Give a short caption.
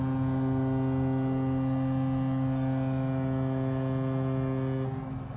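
Hockey arena goal horn sounding for a home-team goal: a few short blasts.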